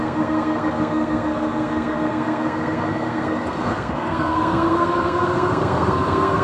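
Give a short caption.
Sur-Ron X electric dirt bike's motor and drive whining steadily while cruising, over road and wind noise.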